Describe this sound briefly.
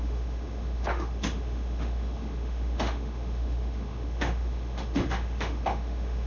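Metal cooking utensils clinking and scraping against a frying pan on a gas stove as food is stirred and tossed, about a dozen sharp clicks scattered through. A steady low hum runs underneath.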